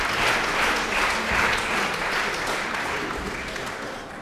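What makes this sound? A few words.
applause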